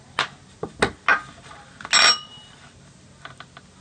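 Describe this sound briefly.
Sharp clicks and taps of a metal spoon and a hard, dried-out slime being handled.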